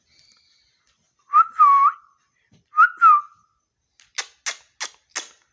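Two quick whistled calls about a second and a half apart, each a short two-note rise and fall, then four sharp clicks at about three a second.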